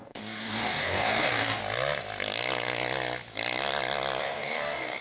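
Enduro dirt bike engine revving hard under load as it climbs a steep, loose hill, the revs wavering up and down. It cuts in suddenly just after the start and drops briefly a little past halfway.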